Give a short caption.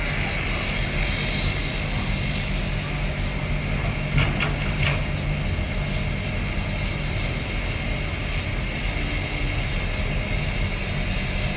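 Hydraulic crawler excavator's diesel engine running steadily as it digs and loads mud into a dump truck.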